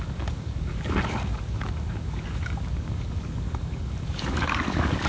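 Shallow water sloshing and splashing as a wire-mesh fish trap is handled in it, with scattered small clicks over a steady low rumble. The splashing picks up near the end.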